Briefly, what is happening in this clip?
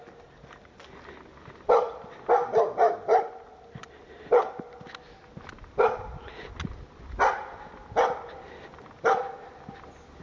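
A dog barking.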